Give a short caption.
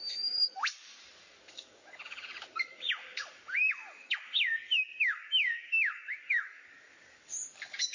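A Samyong songbird singing.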